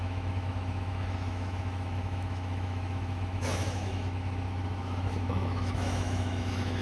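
Steady low engine hum from a stationary 14-series blue passenger train, the running sound of its coach diesel generator, with a short hiss of air about three and a half seconds in.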